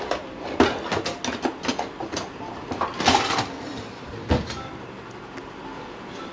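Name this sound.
kitchenware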